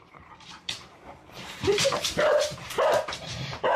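A dog barking: after a quieter start, four or five loud, sharp barks from about one and a half seconds in.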